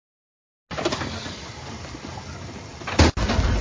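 Dead silence, then faint room tone from about a second in, broken by one sharp knock just past three seconds in.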